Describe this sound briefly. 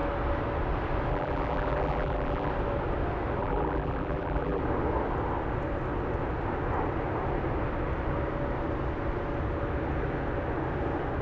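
Airbus A350-900's twin Rolls-Royce Trent XWB turbofans at takeoff power as the jet lifts off and climbs away.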